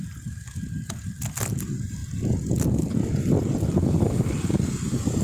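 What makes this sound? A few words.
wind noise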